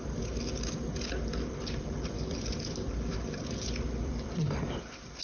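Scissors cutting construction paper: a few faint snips, then a sharper click near the end.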